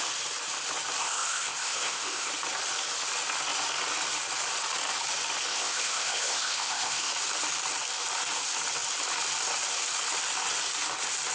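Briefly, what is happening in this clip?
Tyco Doctor Dreadful Ice Scream Machine, a hand-cranked plastic toy, being turned steadily: an even whirring noise of the crank and drum rolling through the chocolate mixture.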